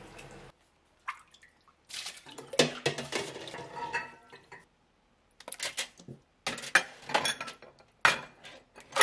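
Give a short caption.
Dishes, plastic bowls and tongs clattering against a stainless steel sink and basin as they are set into a basin of water, with splashing in irregular clusters.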